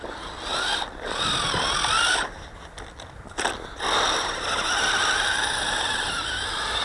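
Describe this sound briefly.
Small electric motor and geared track drive of a toy RC snowmobile whining as it crawls slowly over snow.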